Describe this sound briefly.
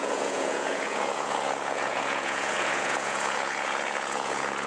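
POLAIR 1 police helicopter running at take-off power as it hovers and lifts off, its turbine and main rotor making a loud, steady din.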